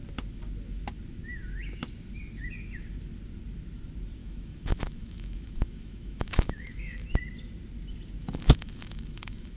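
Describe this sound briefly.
Handling a record turntable.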